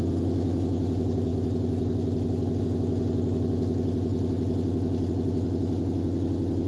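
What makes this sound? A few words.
car exhaust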